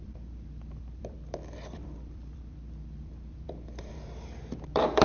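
Lid of a cardboard drone box being lifted and slid off, giving a rubbing scrape near the end, after a few faint taps of hands on the box.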